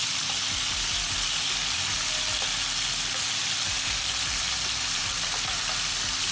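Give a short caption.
Curry-marinated chicken pieces shallow-frying in oil: a steady sizzle with a few faint clicks and pops.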